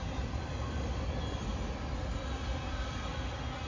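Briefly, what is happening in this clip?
Freight train of covered hopper cars rolling past at speed: a steady, unbroken rumble of steel wheels on the rails, heaviest in the low end.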